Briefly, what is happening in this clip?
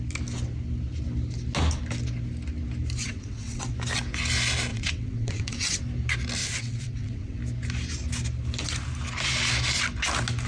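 Paper rustling and sliding as card tags are handled and tucked into paper pockets of a journal, in several short bouts.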